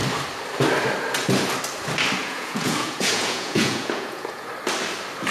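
Footsteps on a hardwood floor while walking, about one step every two-thirds of a second.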